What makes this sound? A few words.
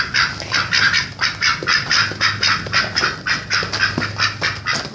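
duck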